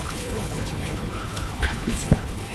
McDonalds Colomiers Pyrénées 2 allées des Pyrénées 31770 Colomiers, France - Commande chez Mcdo
4 amies qui font leur pause à Mcdo. Le bruit des friteuses, des machines. Un livreur arrive. Le bip du sans contact, du ticket qui édite. Le zip du sac à main. Le froissement des tickets. Les employés mac do, les clients. Une folle envie d'aller aux toilettes.